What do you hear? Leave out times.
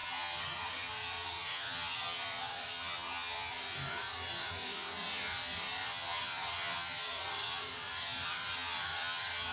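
A small motor buzzing over a steady hiss.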